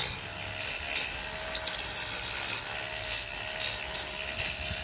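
A steady hiss that stops under half a second in, then a string of about eight short, sharp clicks and rattles as a handheld battery spot-welding pen with copper electrode tips and braided cables is handled and turned.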